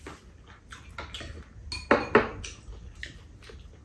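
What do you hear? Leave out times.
Spoons and chopsticks clinking and scraping against ceramic bowls and a pan during a meal: scattered light taps, some with a brief ringing tone, at irregular intervals.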